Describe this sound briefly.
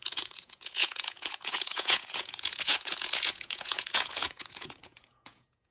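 Hockey card pack wrapper crinkling and tearing as it is ripped open by hand.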